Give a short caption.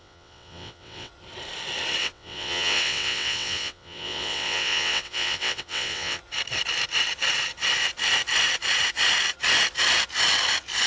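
A turning tool cutting into the inside of a wooden bowl spinning on a Laguna wood lathe: a rough scraping hiss of shavings peeling off. It comes and goes in short stops and starts as the tool enters and leaves the cut.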